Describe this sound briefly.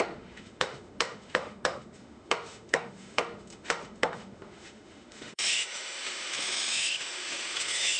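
Angle grinder with an abrasive disc grinding a steel axe head made from leaf spring. Its motor hum sags briefly under load. It stops suddenly for a quieter stretch with a run of sharp taps.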